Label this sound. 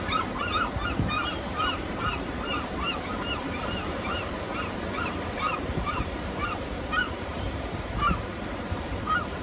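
birds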